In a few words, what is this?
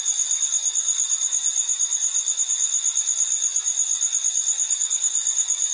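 cricket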